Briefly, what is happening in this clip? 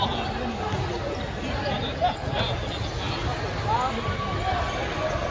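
Basketball bouncing and being dribbled on a hardwood court.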